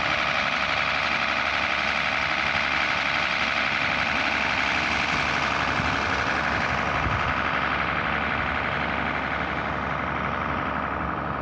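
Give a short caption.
Stationary engine driving a river water pump, running steadily at constant speed.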